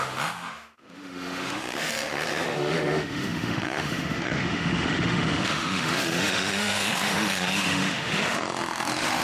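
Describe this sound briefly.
Kawasaki motocross bike engines revving hard, their pitch climbing and falling again and again as the bikes accelerate, shift and pass.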